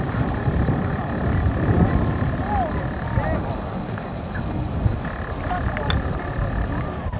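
Wind rumbling on the camcorder microphone, with faint, indistinct voices now and then and a couple of sharp clicks near the end.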